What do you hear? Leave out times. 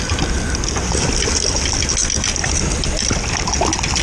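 Spinning reel being cranked to reel in line, its gears giving a fast run of light ticks.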